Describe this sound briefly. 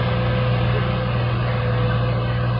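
John Deere 5065E tractor's diesel engine running steadily under load while pulling a seven-disc plough, a constant low hum with a thin steady whine above it.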